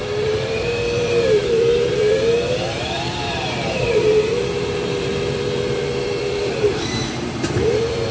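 EMAG VL-3 inverted CNC lathe running behind its closed door: a motor whine that rises and falls in pitch as the machine speeds up and slows down, peaking about two and a half seconds in, then holds steady, with a brief dip near the end, over a steady hum and hiss.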